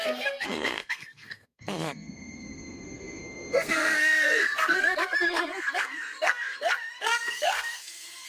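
A person laughing hard in a run of quick, high-pitched bursts, loudest from about four seconds in until near the end.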